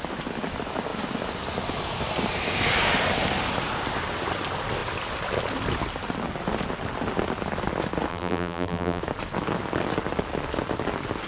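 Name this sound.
rain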